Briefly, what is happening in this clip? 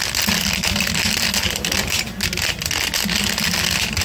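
Plastic Rubik's cube layers being turned by hand in quick succession.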